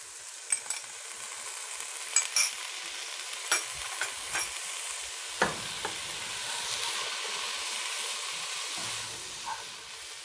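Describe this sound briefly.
Chicken and vegetables sizzling in a hot pot as soy sauce is spooned in and stirred through with a spatula.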